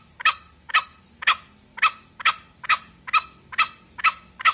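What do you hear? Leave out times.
Male green junglefowl lure call.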